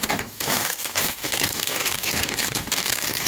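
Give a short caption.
Paper sandwich wrapper being unfolded and crinkled by hand as a sub is unwrapped: a steady, irregular rustling and crackling of paper.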